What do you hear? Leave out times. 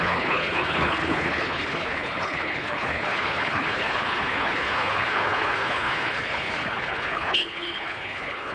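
Street traffic noise, steady.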